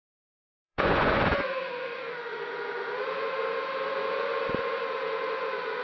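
Silent for about a second, then the brushless motors of an FPV racing quadcopter start up, heard through its onboard camera: a brief loud rush, then a steady high whine with small wobbles in pitch.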